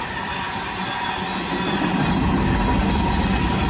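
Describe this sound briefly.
A freight train of empty hopper cars rolling past.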